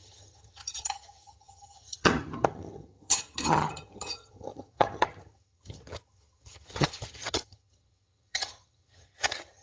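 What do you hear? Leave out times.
A metal spoon clinking and scraping against a ceramic mug, with knocks and rustling, while sugar is spooned into a mug of tea.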